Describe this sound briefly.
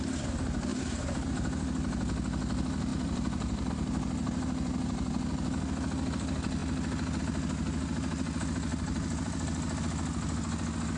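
KTM 690 SM's single-cylinder engine idling steadily through an Akrapovic titanium slip-on exhaust.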